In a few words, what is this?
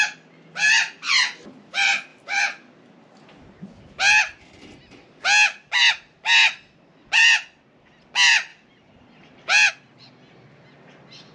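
magpie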